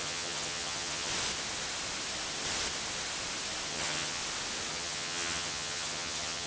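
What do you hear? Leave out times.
Loud, steady static hiss filling the recording.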